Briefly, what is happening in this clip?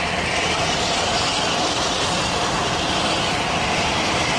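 Bulleid Battle of Britain class Pacific steam locomotive approaching and passing with its train.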